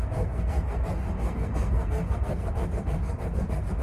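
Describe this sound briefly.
Hand saw cutting through a dead pine branch in a quick, steady rhythm of back-and-forth strokes.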